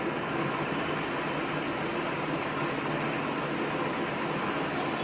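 Automatic glue-coating roller machine of a gypsum ceiling tile production line running, a steady mechanical drone with a thin high whine held over it.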